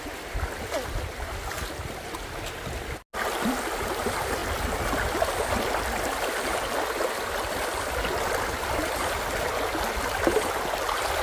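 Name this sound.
stream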